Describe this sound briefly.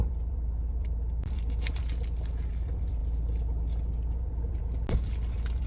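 Foil sandwich wrapper crinkling in the hands, in short spells, over a steady low hum inside a car cabin.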